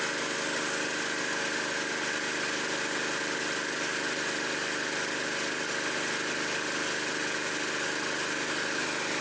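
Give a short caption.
A motor-driven machine running steadily.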